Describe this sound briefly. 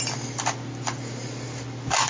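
Plastic Rubik's Cube layers being turned fast by hand during a timed solve.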